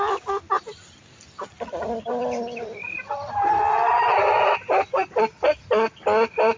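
Free-range Sasso and improved kienyeji chickens clucking. About three and a half seconds in, one bird gives a long drawn-out call, then breaks into a fast, loud run of clucks, about four or five a second.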